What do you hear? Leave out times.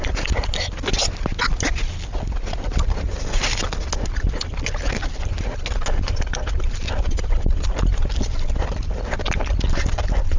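Close-miked eating sounds sped up: rapid, irregular wet clicks and smacks of chewing and slurping a waffle dipped in chocolate sauce, over a low hum.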